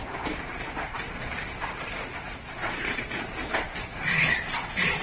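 Hands massaging shampoo into a wet poodle's coat in a grooming bath: soft, wet, irregular rubbing and patter, louder and choppier for the last second or so.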